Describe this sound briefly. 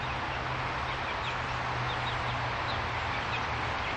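Young chicks peeping: many short, high chirps scattered throughout, over a steady background hiss.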